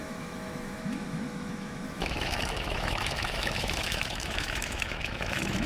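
Bathtub water rushing and churning around a camera held underwater. About two seconds in it turns suddenly louder and fuller, and stays that way.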